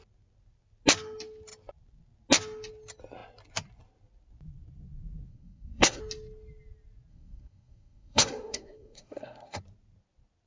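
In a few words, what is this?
air rifle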